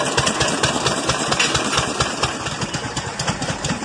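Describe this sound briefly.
1.5-horsepower throttle-governed McCormick stationary gas engine running steadily with an even, quick firing beat, sounding healthy.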